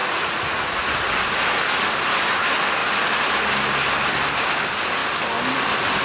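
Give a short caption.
Heavy rain pouring down in a thunderstorm, a steady, even downpour.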